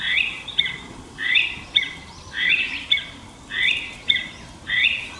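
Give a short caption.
Chinese bamboo partridge calling loudly.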